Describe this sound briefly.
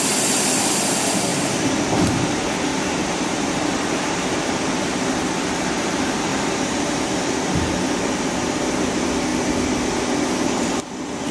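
Hyundai Kia SKT-250MS CNC turning center running, its main spindle chuck spinning with a steady machine hum and whir.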